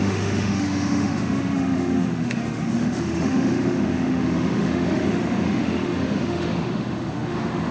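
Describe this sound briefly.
Combine harvester and grain-cart tractor engines running steadily while shelling corn, a low drone that grows louder as the machines come closer.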